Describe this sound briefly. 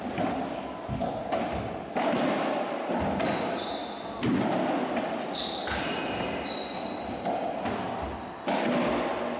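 Doubles racquetball rally: the rubber ball smacking off racquets and the court walls at irregular intervals, each hit echoing in the enclosed court, with short high squeaks from shoes on the wooden floor.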